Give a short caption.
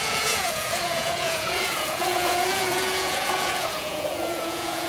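Radio-controlled racing boat's engine running flat out, a steady high buzz whose pitch wavers up and down as the boat runs and turns across the water.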